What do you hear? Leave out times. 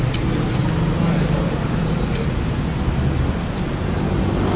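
Steady low rumble of busy restaurant background noise, with a murmur of other diners' voices and a few faint clicks.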